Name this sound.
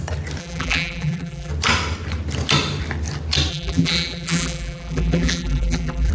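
slime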